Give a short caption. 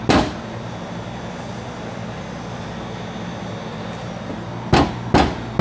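Impact wall anchors being knocked into drilled holes in the wall.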